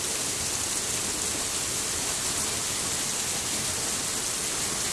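Heavy rain pouring down in a steady, loud hiss, hard enough to run off rather than soak in.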